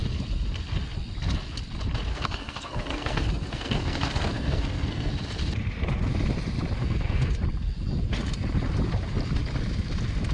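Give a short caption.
Wind buffeting the microphone of a mountain bike's on-board camera on a fast descent, over the steady rumble of knobbly tyres rolling across dirt and dry leaves, with small clicks and rattles from the bike.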